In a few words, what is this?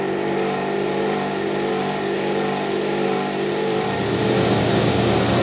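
stone saw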